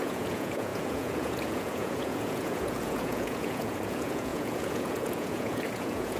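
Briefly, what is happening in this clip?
Fast-flowing river rushing over rocks: a steady, even rush of water.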